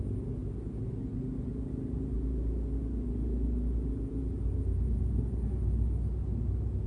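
A steady low rumble with a faint hum and a thin, steady high-pitched hiss above it.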